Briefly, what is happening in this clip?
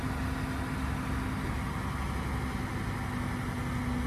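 Heavy diesel earthmoving machinery, a bulldozer and dump trucks, running steadily with a deep rumble and a steady tone that drops in and out.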